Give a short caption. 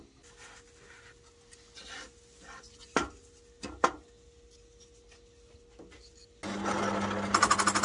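Drill press running with a large Forstner bit boring into a wooden block, a steady motor hum under the noise of the bit cutting wood.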